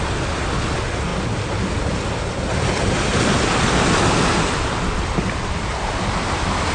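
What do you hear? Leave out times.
Sea surf: waves washing steadily.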